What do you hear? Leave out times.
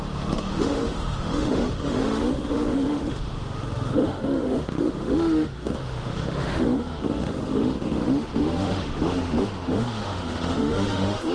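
Dirt bike engine revving up and down continuously under a riding load.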